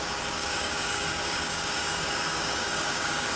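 Ranger craft heat tool running continuously, blowing hot air to melt embossing powder: a steady rushing of air with a faint steady hum under it.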